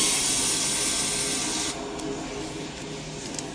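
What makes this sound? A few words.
hand tool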